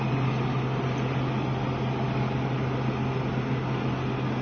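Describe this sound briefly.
Steady hum with an even airy rush inside a car's cabin, from the car's running engine and air-conditioning fan.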